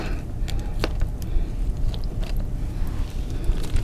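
A plastic spoon scraping and clicking against a plastic food container as food is scooped out, a scatter of short, light clicks over a steady low hum.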